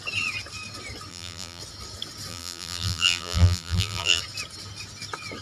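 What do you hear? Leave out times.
Hands squelching and swishing cow dung through cow urine in a metal basin to mix jeevamrit: faint, irregular wet squishes and small squeaks, with a couple of dull thumps.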